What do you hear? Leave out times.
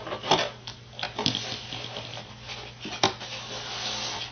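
Hands rubbing, pressing and sliding glued cardstock pieces together, a soft irregular paper scraping and rustling.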